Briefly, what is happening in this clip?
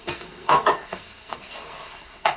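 Kitchen handling sounds as a wall cupboard is opened and a drinking glass and drinks carton are got out.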